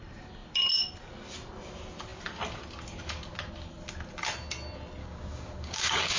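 Metal tools and bike parts clinking and clattering as a minibike's rear axle and wheel are worked loose. There is a ringing metallic clink about half a second in, scattered light clicks, and a louder rattling clatter near the end.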